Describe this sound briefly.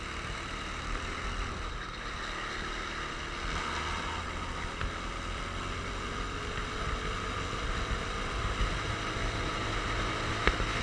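Racing kart engine heard from on board, running under load with its pitch rising and falling as the throttle is worked through corners. Wind rumbles on the microphone, with a few sharp knocks along the way.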